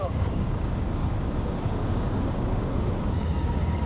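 City road traffic: a steady rumble of passing cars, with a voice briefly at the very start.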